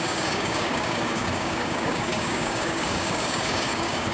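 John Deere D tractor's two-cylinder engine idling steadily.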